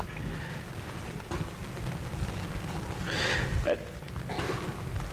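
Lecture-hall room tone: a steady low hum under a faint even hiss, with a brief louder hiss a little past halfway and a faint click about three and a half seconds in.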